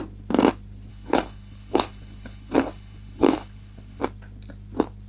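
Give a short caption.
Close-miked eating of soft white chunks soaked in milk.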